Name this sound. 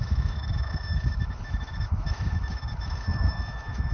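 pinpointer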